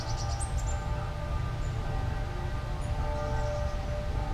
all the mornings of the ... - aug 15 2013 thursday 07:25
Maribor, Slovenia, 15 August, ~07:00